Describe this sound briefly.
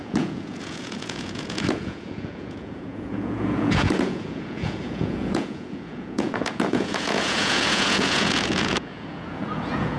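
Aerial fireworks shells launching and bursting.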